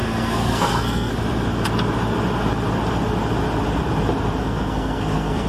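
Car engine and tyre noise heard from inside the cabin while driving, a steady low drone at an even pace.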